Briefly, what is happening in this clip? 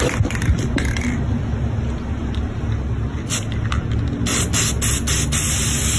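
An aerosol spray paint can sprays in bursts.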